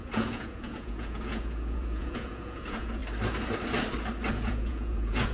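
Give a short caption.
Hyundai R170W wheel excavator's diesel engine running with a steady low rumble.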